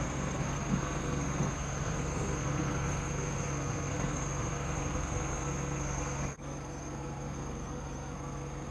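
A heritage passenger train hauled by a saddle-tank steam locomotive passes over a level crossing, a steady rolling rumble over a constant low engine hum. About two-thirds of the way through it cuts off abruptly, leaving a quieter, steady idling vehicle engine.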